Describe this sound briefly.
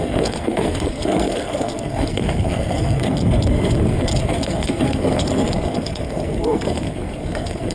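Ride noise from a mountain bike on a dirt forest singletrack, picked up by a camera carried on the rider: an uneven rumble of tyres and wind with scattered knocks and rattles over bumps.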